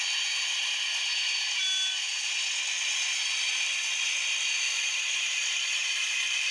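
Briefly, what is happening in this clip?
H0 model trains running on the layout: a steady mechanical rattle and whir of wheels on track and gear drives, with no change in pace.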